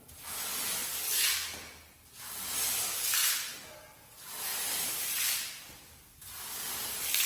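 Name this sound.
rug cleaning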